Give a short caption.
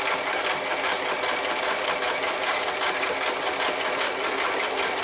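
Toyota 9090 electric sewing machine running fast, its needle stitching through eight layers of denim in a rapid, even rhythm.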